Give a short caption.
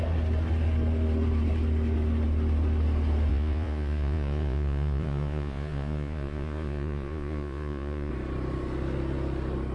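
A motor vehicle's engine running steadily while driving, its note shifting in pitch several times.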